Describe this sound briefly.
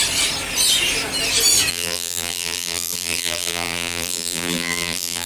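Many caged birds in a bird market chirping and squealing together: a dense, unbroken din of high, overlapping calls.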